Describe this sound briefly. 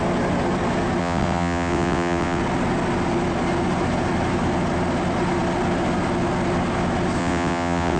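MARC diesel locomotive running steadily with a deep, even engine hum.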